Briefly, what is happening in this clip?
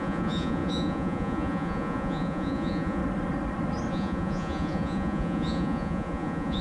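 A large ship's engines running with a steady low drone of evenly spaced tones, while small birds chirp in short high calls over it again and again.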